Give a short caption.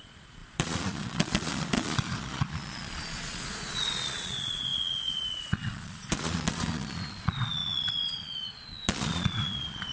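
Fireworks display: aerial shells and ground effects going off in quick succession, sharp bangs over continuous low booming.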